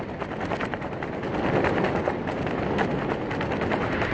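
Wind buffeting the microphone during a parachute descent: a loud, rough rush broken by rapid crackling pops.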